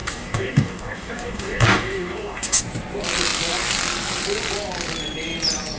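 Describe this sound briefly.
Scattered light knocks and clicks on a hard floor.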